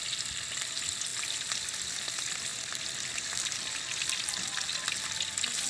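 Köfte (meatballs) frying in hot oil in a shallow pan over a wood fire: a steady sizzling hiss dotted with small pops and crackles.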